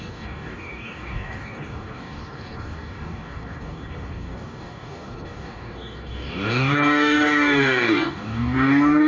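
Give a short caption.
Cows mooing.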